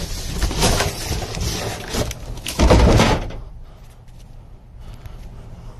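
Packaging of a floor jack being handled and opened: irregular rustling and knocks, with one loud thump about two and a half seconds in, then it goes quieter.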